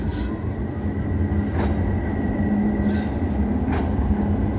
Sound effects > Vehicles
Tram driving near station at low speed in Tampere. Recorded with iphone in fall, humid weather.